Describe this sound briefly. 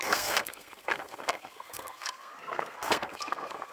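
Work noise from fitting a rod holder to a plastic kayak: a run of sharp knocks and clicks with short whines that rise and fall in pitch.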